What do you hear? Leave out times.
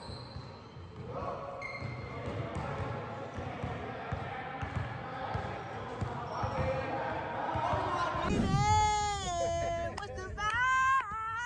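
Basketballs bouncing on a gym floor during a pickup game, with players' indistinct voices echoing in the large hall.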